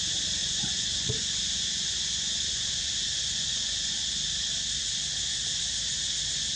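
Steady, high-pitched drone of an insect chorus, with a couple of faint short sounds about half a second in.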